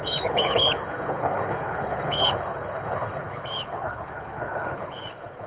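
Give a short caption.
Birds calling with short, high, arched piping notes, repeated irregularly several times, over a steady low rumble.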